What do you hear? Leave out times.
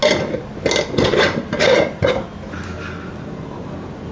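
Wooden spoon scraping and knocking against a plastic blender jar as ground ragi flour is spooned out into a glass jar, with clinks of glass and a metal lid.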